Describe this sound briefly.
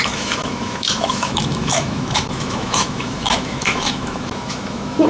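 Close-miked eating sounds: chewing and biting on chicken-breast porridge and grilled chicken, with many short sharp clicks and taps.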